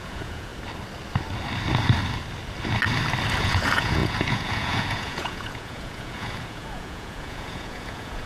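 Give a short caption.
River water splashing and sloshing around hands and a hybrid striped bass being held in the water and released, in several swells with sharp slaps.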